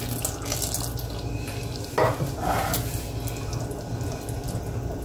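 Evaporated milk pouring into a pot of thick porridge, one sharp knock about two seconds in, then a silicone whisk stirring the porridge in the pot.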